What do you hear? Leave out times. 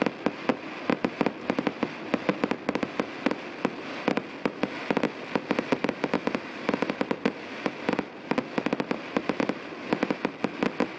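Fireworks display.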